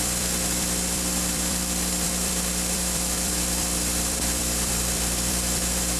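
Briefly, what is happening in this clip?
Steady electrical mains hum with an even hiss underneath and no game sound.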